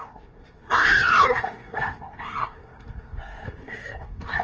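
Teenage girls shrieking: one long, loud, high-pitched scream about a second in, followed by shorter squeals and yelps, in excited reaction to whipped cream pies in their faces.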